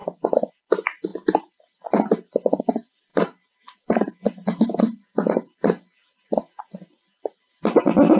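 Typing on a computer keyboard: quick runs of keystrokes with short pauses between them, the busiest run coming near the end.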